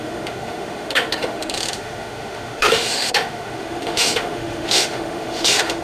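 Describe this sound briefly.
Socket ratchet clicking in short, irregular bursts as bolts are run in and out on a lawn tractor's steel dash frame, with sharp metal clinks between, over a steady low hum.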